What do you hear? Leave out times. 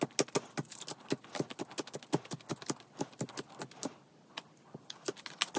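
Plastic-sleeved photocards being dealt down onto a table one after another.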